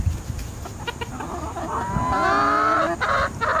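Chickens calling: a drawn-out call of about a second, rising slightly in pitch, about two seconds in, then a few shorter, rougher clucks.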